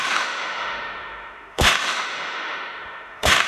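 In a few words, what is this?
gunshot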